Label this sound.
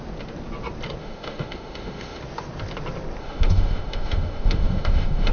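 handling noise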